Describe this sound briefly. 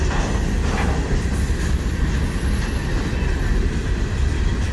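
CSX freight train of open-top hopper and gondola cars rolling past at close range: a steady, loud noise of steel wheels running on the rails.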